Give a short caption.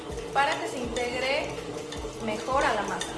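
Electric stand mixer running steadily at medium speed, beating butter and sugar in a stainless bowl.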